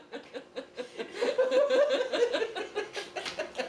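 Two people laughing hard together in quick, rhythmic bursts of laughter, loudest a second or two in.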